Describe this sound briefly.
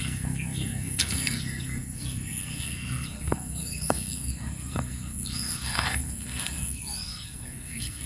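Birds chirping and calling in short repeated notes over a low steady rumble of background noise, with a few sharp ticks.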